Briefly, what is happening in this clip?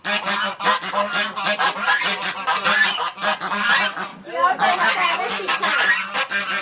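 Domestic white geese honking loudly and repeatedly, harsh calls overlapping one another.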